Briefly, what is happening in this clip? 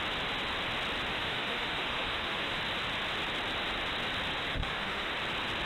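Loud, steady static hiss from a dashcam's recording.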